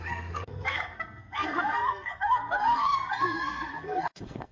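A person laughing loudly in a high voice, cut off suddenly near the end.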